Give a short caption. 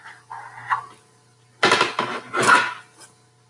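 A dry-erase marker writing on a whiteboard: scattered faint strokes.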